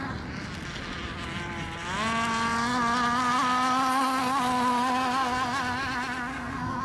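Modified 29.5 cc Zenoah two-stroke petrol engine of a radio-controlled race boat running at high revs. Its pitch wavers at first, then rises and grows louder about two and a half seconds in, and holds steady after that.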